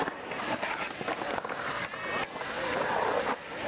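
Skateboard wheels rolling on the concrete of a skatepark bowl, with a few sharp knocks from the board.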